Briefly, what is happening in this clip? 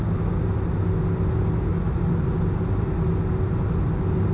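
Steady cabin noise inside an Airbus A319 in flight during its descent: a low, even rumble of engine and airflow with a thin steady hum above it.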